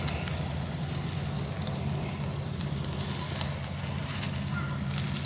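Campfire embers crackling under a grill grate, with a burger and bacon sizzling on it; scattered small pops over a steady low hiss, and one sharper pop near the end.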